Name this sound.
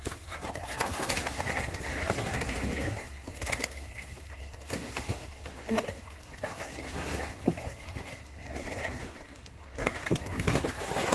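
water splashing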